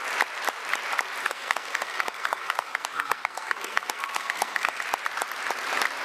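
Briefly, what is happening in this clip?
Audience applauding steadily, a dense patter of many hands.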